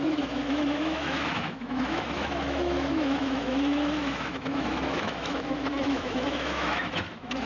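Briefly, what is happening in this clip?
John Deere 325G compact track loader's diesel engine running under load with a wavering pitch, with crushed driveway stone spilling from its tilted bucket onto the gravel.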